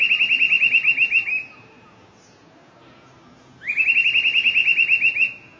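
A songbird singing two phrases, each a rapid run of about fifteen short rising notes lasting just under two seconds; the second phrase starts about three and a half seconds in.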